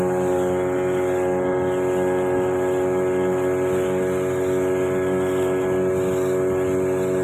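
An engine running at a steady speed: a constant hum that holds one pitch without revving or dropping.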